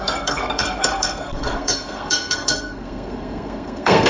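A metal spoon stirring in a ceramic mug, clinking against its sides many times in quick succession for about three seconds. Near the end, a brief rustle.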